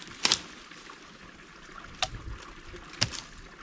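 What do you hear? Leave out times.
Dry dead branches being snapped by hand, with dry leaves and twigs crackling underfoot.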